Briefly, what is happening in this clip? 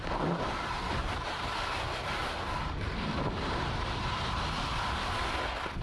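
Skis carving and scraping over groomed snow on a downhill run, with wind rushing over the microphone.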